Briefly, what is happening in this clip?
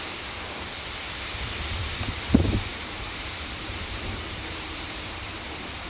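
Steady outdoor hiss with irregular low buffets of wind on the microphone.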